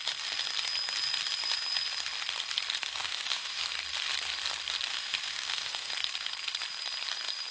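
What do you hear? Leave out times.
500 series Shinkansen train running.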